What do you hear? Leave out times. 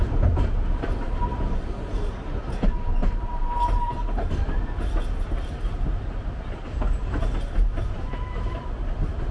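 Narrow-gauge forest train running: a steady low rumble with wheels clicking over the rail joints and an on-and-off high wheel squeal.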